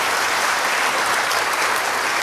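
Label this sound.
applause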